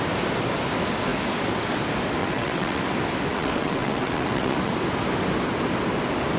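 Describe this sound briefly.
Whitewater of a mountain stream cascading through a narrow rock gorge just below, a loud, steady rushing noise that never lets up.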